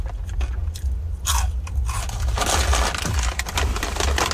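A person biting into and chewing crunchy rolled chili-flavoured tortilla chips close to the microphone, the crunching turning dense a little past halfway. A low steady rumble runs underneath.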